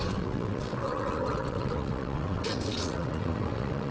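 A person gargling and swishing water in the mouth while brushing teeth, with one short, sharp burst of noise partway through.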